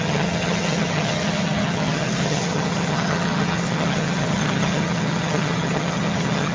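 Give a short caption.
Tractor engine running at steady speed, driving a PTO-mounted chaff cutter. The engine and the cutter drone together in an even, unbroken note with a fast low pulse.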